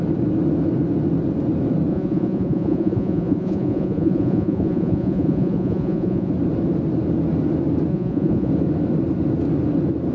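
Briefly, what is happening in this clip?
Boeing 737-700 cabin noise during the climb after takeoff: the CFM56-7B turbofans and the airflow over the fuselage make a loud, steady low drone that does not change.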